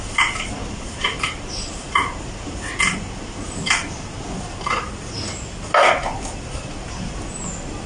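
Wooden connecting arm being screwed by hand onto a screw and nut in a wooden table base: a series of light clicks and knocks, about one a second, as the arm is turned, with one louder knock about five and a half seconds in.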